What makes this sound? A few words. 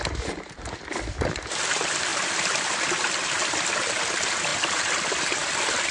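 stream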